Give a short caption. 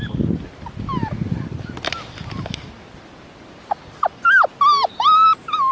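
Border Collie puppies whimpering and squeaking in play.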